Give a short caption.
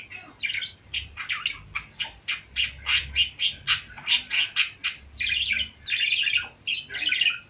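Female budgerigar singing.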